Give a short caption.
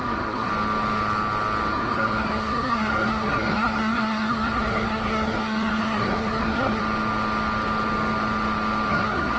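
Electric brushless motor and propeller of a Zeta Phantom FX-61 flying wing, heard from a hard-mounted onboard camera. It runs steadily at part throttle, a constant whine over rushing wind.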